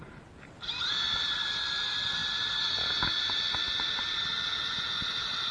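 Electric drill motor spinning up about a second in, running at a steady high whine for about five seconds, then winding down and stopping.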